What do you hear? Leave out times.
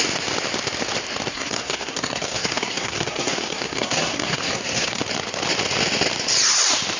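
'Böse Lehrer' volcano ground-fountain firework burning: a dense, steady rushing hiss of sprayed sparks.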